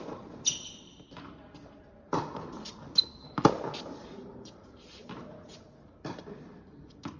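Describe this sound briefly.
Tennis rally on an indoor hard court.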